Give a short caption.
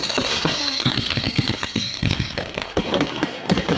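Consumer aerial fireworks going off.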